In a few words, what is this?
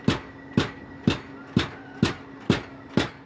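power hammer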